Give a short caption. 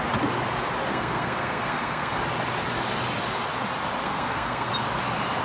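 Sydney Trains Waratah A-set electric train standing at the platform, its equipment humming steadily.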